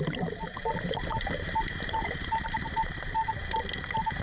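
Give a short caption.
Underwater noise from a scuba diver digging and fanning through seabed gravel: a dense, gurgling water noise that comes in surges.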